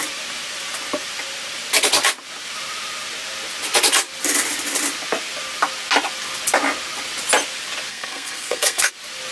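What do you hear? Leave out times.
Short scraping strokes on wood, a dozen or so spread unevenly, with sharp clicks and knocks in between, as the edges of a pine bed frame are worked by hand.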